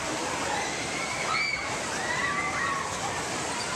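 Loud steady rush of a spinning fairground ride running at speed and the crowd around it, with high shrieks from the riders rising and falling over it through the middle.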